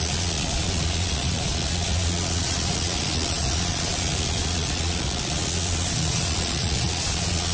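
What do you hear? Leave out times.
Gravity-feed spray gun spraying primer: a steady hiss of atomising air over a low hum.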